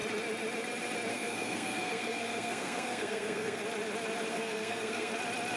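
Parkside PTBMOD 710 B2 bench pillar drill running at 500 rpm with a 16 mm bit boring into a block of wood. It makes a steady motor whine whose pitch wavers slightly under the load, a sign of a motor that loses strength at this low speed.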